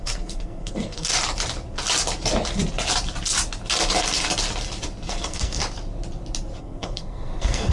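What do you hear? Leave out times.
A trading-card pack being torn open and its cards handled.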